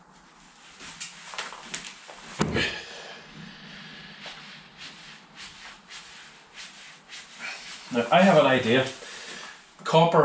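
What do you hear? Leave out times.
Scattered clicks and knocks of hand tools and wiring being handled inside a wooden loudspeaker cabinet during repair of its horn-driver wiring.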